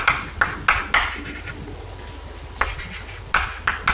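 Chalk writing on a blackboard: a run of short strokes, about five in the first second or so, a pause, then three more near the end.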